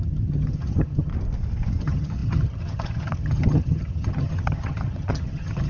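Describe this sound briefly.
Mountain bike descending a dirt trail: a continuous low rumble of tyres on dirt, with frequent knocks and rattles from the bike jolting over bumps and wind on the microphone.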